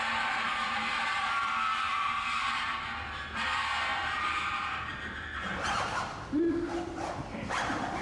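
Clarinets played across a gong, giving a dense, sustained cluster of high tones that fades out about four and a half seconds in. Several short, sharp vocal sounds follow near the end.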